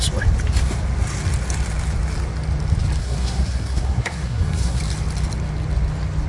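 Plastic beehive frame being lifted out and set back into a hive box: a few light clicks and rustles over a steady low rumble.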